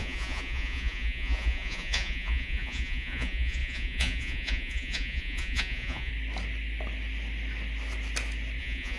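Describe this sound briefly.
Small screwdriver scraping and ticking against the plastic housing of a blend door actuator as old grease is dug out of it: a few faint sharp clicks.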